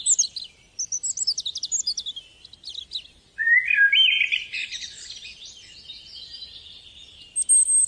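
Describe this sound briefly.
Bali myna (Bali starling) calling.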